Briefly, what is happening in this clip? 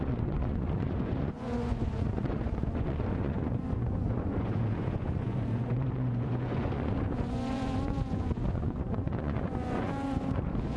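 Drone propellers buzzing steadily, the pitch wavering up and down as the drone manoeuvres, with wind noise.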